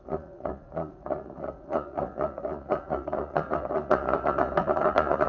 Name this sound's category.
Sound effects > Objects / House appliances